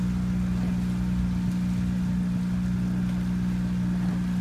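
Outboard motor of a coaching launch running at a steady speed, an even hum that does not change in pitch.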